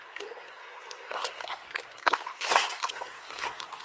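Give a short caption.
Steady flow of creek water.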